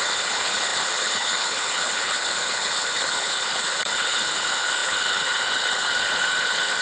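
Model turbine jet engine running steadily: a loud, even hiss with a high whine that slowly rises in pitch.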